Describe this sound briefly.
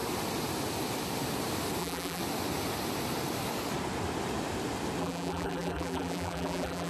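Steady rushing of a swollen, muddy river churning through rapids.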